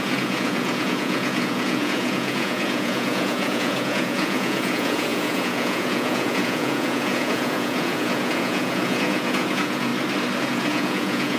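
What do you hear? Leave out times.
Metal lathe running under a cut, turning a steel R8 tool shank: a steady machine drone with a low gear hum.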